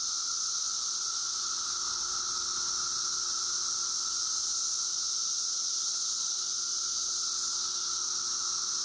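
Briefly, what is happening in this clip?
Dense chorus of Brood XIII seventeen-year periodical cicadas.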